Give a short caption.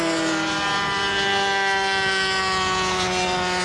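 Two-stroke O.S. 1.60 glow engine of a giant-scale RC sport plane running in flight.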